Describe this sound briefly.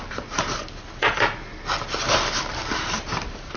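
Fabric of a small drone carrying bag rustling and rubbing as hands work spare drone propellers out of a tight pocket, with a few light clicks and knocks.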